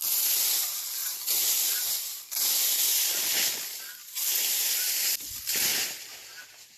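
Uprooted weeds and dry soil rustling and scraping in about five strokes of a second or so each, as the weeds are scraped up and shaken to knock the soil off them.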